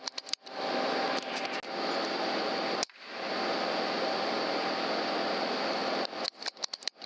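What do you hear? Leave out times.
Steady hiss with a faint constant whine, the background noise of a night-vision recording, broken several times by abrupt dropouts and sharp clicks where the footage is cut.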